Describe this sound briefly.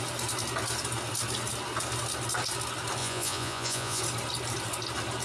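Egg sizzling in hot oil in a nonstick frying pan as a spatula stirs and scrapes it, with frequent clicks and taps of the spatula against the pan, over a steady low hum.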